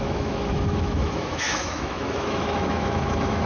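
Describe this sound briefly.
PACCAR 460 hp Euro 6 diesel engine of a DAF XF tractor unit idling steadily.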